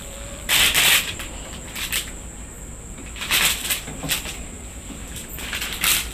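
Plastic cellophane wrapping of a flower bouquet crinkling in several short bursts as a cat paws, noses and steps on it.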